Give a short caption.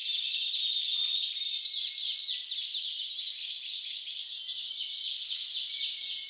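A dense, unbroken chorus of many caged Yorkshire canaries singing and chirping at once.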